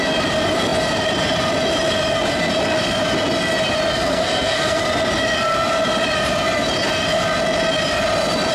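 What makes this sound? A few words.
freight train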